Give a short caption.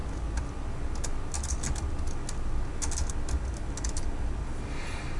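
Computer keyboard keys clicking in short, irregular runs of typing.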